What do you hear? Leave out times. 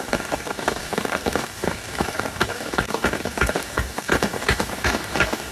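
Wooden stakes being hammered into the ground.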